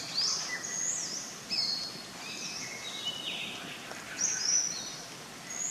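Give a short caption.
Birds chirping in a forest.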